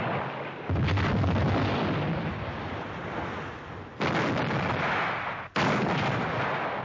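Heavy naval gunfire: four sudden, loud blasts, each trailing off in a long rumble.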